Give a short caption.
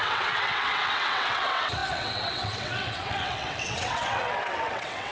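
Live game sound in a gym: a basketball dribbled on a hardwood court over crowd chatter and noise.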